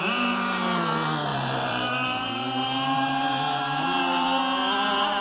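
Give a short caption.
Radio-controlled racing boat's motor whining as it runs on the water.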